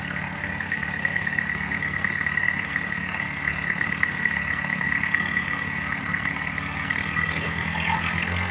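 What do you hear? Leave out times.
Diesel engine of a fishing launch running steadily under way, with water rushing past the hull.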